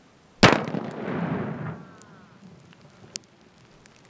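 Tannerite exploding target detonating when struck by an M1 Garand bullet: one sharp, very loud blast about half a second in, trailing off in a rolling rumble over a second and a half. A single sharp click follows near the end.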